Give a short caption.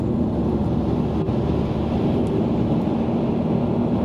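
Steady engine and tyre road noise heard from inside a car cruising at motorway speed, a low rumble with a constant hum.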